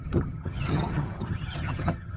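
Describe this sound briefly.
Small waves lapping and slapping irregularly against the hull of a drifting Sea-Doo Fish Pro jet ski.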